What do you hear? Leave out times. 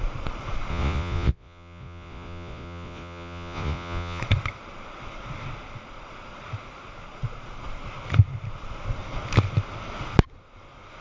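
Whitewater rapids rushing and crashing around a kayak, with spray hitting the camera and frequent dull thumps as waves break over the boat. The sound cuts off abruptly a few times.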